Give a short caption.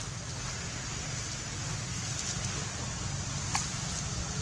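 Steady low wind rumble on the microphone, with a few short, high crackles on top.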